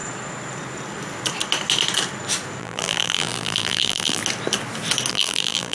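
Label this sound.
puppy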